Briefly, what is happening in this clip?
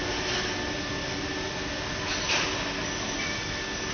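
Steady running noise of injection-moulding machines and multi-axis servo robots, broken by a handful of sharp clicks and knocks.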